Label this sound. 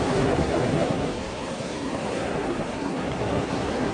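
sea waves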